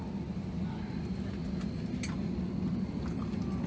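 Steady low drone inside an Airbus A321 cabin parked at the gate, with one faint click about two seconds in.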